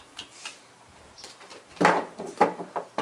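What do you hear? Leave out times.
Handling noise from a small plastic electricity monitor box as its sensor leads are plugged in and it is set down on a wooden ledge.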